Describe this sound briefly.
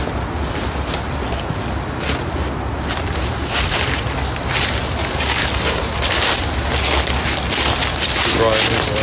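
Footsteps crunching through dry fallen leaves on a forest floor, in irregular sharp steps.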